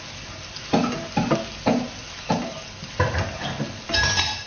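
Onion and garlic sizzling in hot oil in a non-stick wok while a spatula stirs them. A steady sizzle runs under scraping strokes against the pan about twice a second, with the longest and loudest scrape near the end.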